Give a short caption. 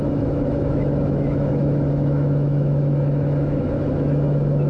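LET L-410's twin turboprop engines and propellers heard from the cockpit: a loud, steady drone with a strong low propeller hum and its octave over rushing air.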